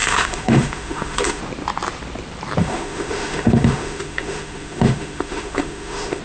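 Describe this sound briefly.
A person biting into and chewing a small meat-filled bread bite, close to the microphone, with a few sharp clicks or knocks.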